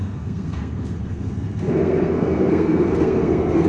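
Passenger train running, heard from inside the coach: a steady rumble of the moving carriage that gets louder and fuller about two seconds in.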